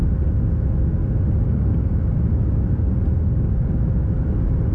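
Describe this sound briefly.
A Boeing 737 MAX 8's CFM LEAP-1B turbofans at takeoff thrust, heard from inside the cabin over the wing as the jet rolls down the runway and lifts off: a loud, steady roar with a held hum.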